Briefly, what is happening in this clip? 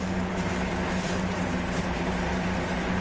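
Steady, unchanging machine hum with an engine-like drone, its level constant, with a few faint light clicks over it.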